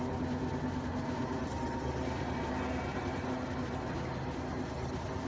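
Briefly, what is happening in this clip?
Industrial tire shredder running, its electric motor and reduction gearbox giving a steady, even mechanical hum.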